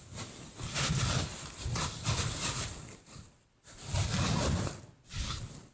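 Rustling of the duvet and handling noise from the phone close to the microphone, in three bouts: a long one of almost four seconds, a shorter one, then a brief one.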